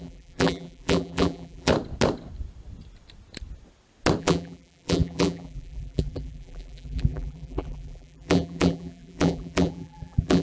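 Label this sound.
handgun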